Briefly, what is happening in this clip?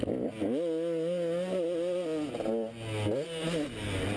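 KTM 200 XC-W two-stroke single-cylinder dirt bike engine under riding load, heard on board. Its pitch rises and falls again and again with throttle and gear changes.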